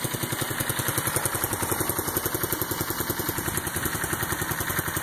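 Ice Bear 150cc trike's single-cylinder scooter engine idling steadily, with an even putter of about ten beats a second.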